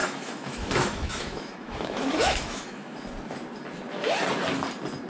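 A clear plastic zippered pouch being handled and opened while a drill is lifted out of it: scattered quiet crinkles and rustles, with a couple of short zip-like sweeps around the middle. The drill itself is not running.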